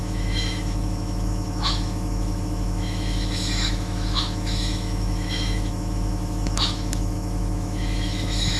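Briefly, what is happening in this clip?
Leak marine compound steam engine running very slowly on compressed air as a simple, just after its first valve setting.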